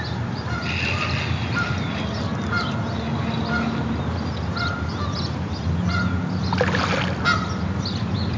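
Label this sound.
bird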